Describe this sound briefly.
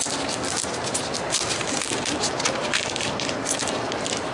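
Small clicks and taps as grapes are pulled from their stems and handled over a metal mesh strainer.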